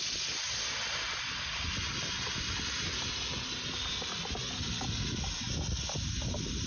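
Wet curry seasoning sizzling in hot oil in an iron pot over a wood fire, a steady hiss as it is poured in and stirred. An uneven low rumble joins it in the second half.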